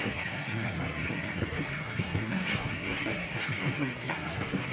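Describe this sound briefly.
Hazara Express passenger coach running along the track, heard from aboard: a loud, steady rumble of the wheels on the rails with frequent clacks over the rail joints.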